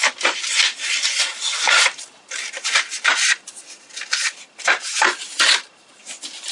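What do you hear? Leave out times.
Book-page paper rustling and crinkling in irregular bursts as the pages are handled and folded.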